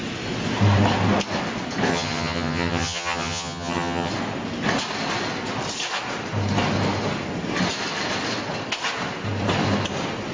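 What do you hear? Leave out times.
Automatic wire mesh welding machine running through its welding cycle.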